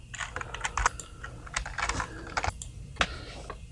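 Computer keyboard typing: soft, irregular key clicks.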